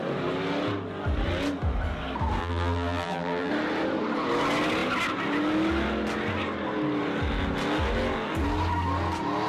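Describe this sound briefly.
Pickup truck engines revving up and down hard through a burnout, with the rear tires squealing and spinning on the pavement.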